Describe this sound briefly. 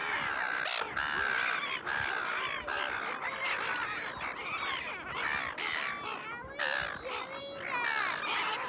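A flock of silver gulls calling all at once, many harsh overlapping squawks with no break.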